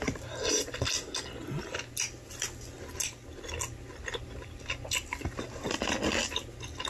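Close-up eating sounds from a seafood boil eaten by hand: a scatter of short sharp cracks and clicks from crab-leg shells being picked apart, with chewing and lip smacks.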